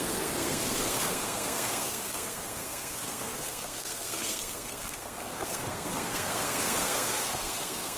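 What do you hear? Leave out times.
Ocean surf washing up the beach and around the legs of someone standing in the shallows, with wind noise on the microphone.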